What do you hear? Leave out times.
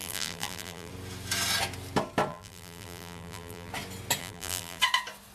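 Scattered metal clanks, clinks and scrapes as a 1995 Toyota Tacoma's rusted front exhaust pipe is worked loose and pulled off.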